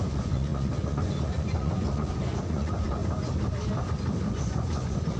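Steady low rumble of a moving Indian Railways passenger coach, heard from inside the carriage.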